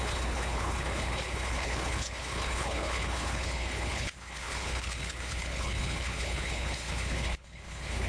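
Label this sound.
ambient noise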